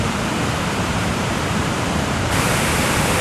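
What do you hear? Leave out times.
Steady rushing of a large waterfall and rapids in flood, muddy water pouring over rocks.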